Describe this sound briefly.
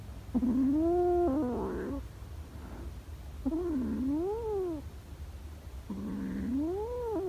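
A scared stray kitten yowling defensively.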